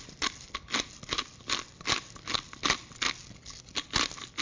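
Hand-twisted pepper mill grinding peppercorns, a run of dry crunching strokes, about four a second.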